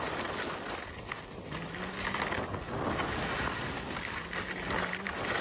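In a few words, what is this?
skis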